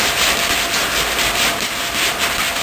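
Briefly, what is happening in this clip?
Rustling of a nylon track jacket with soft, quick taps of juggling balls landing in the hands as three balls are juggled: a steady swishing with faint rapid ticks throughout.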